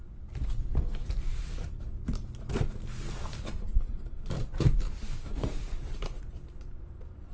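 Cardboard shipping case being handled and shifted about on a tabletop: an irregular run of knocks, scrapes and rustles of cardboard, starting about a second in.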